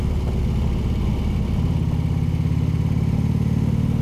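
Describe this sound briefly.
Harley-Davidson FLHTK Ultra Limited V-twin engine running steadily at road speed, heard from the rider's helmet headset.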